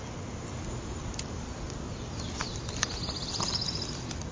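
A turtle biting and tearing at a lettuce leaf: scattered soft crisp clicks from its jaws on the leaf, several in the second half, over a low steady rumble. A brief high rapid trill sounds about three seconds in.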